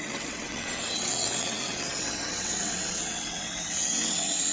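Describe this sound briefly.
Bench grinder motor running steadily with its wheel grinding against the edge of a carbon-fibre hydrofoil tail wing, a continuous hum under a harsh grinding hiss.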